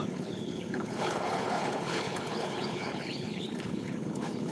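Water splashing and dripping as a wet fishing net is hauled up out of the water over a boat's side, loudest a little over a second in, with birds chirping now and then.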